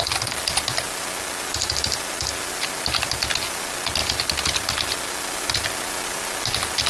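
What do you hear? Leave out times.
Typing on a computer keyboard.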